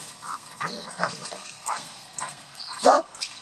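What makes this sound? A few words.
dog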